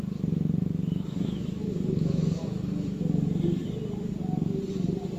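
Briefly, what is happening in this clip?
Colourpoint cat purring steadily while being stroked.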